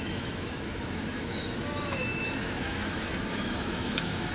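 Street ambience: a steady rumble of road traffic, with faint voices.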